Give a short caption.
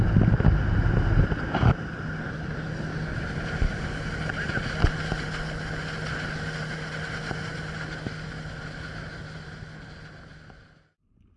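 Motorboat engine running under way, steady and loud.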